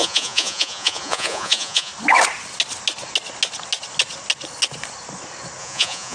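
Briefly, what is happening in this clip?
Hoofbeats of a yearling Quarter Horse/Paint gelding.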